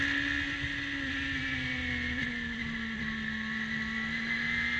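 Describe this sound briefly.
Radical SR3 race car engine at high revs under full throttle, heard from the cockpit with wind rushing past.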